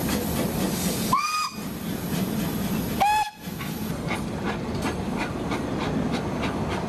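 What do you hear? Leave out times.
Narrow gauge steam locomotives working trains past, with rapid exhaust beats, hissing steam and the clatter of carriages on the rails.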